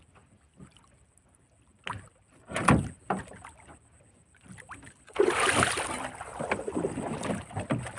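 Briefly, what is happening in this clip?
Irregular knocks and rustling of handling in a small wooden boat as a fishing handline is worked.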